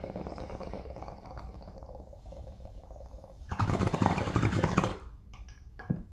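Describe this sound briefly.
Glass bong bubbling in quick, rattling bursts as smoke is drawn through its water, slowly getting quieter.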